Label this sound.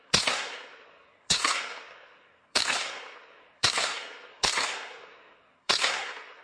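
rifle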